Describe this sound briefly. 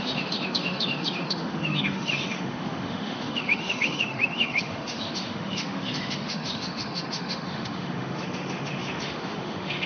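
Mockingbird singing: a long run of varied phrases, each a quick series of repeated chirps, with short pauses between, over a steady low background hum.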